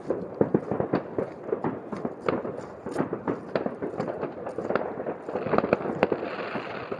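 Distant fireworks and firecrackers going off in a continuous, irregular barrage of many overlapping bangs and cracks.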